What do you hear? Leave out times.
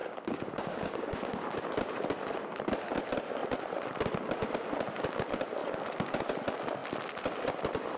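Consumer fireworks going off.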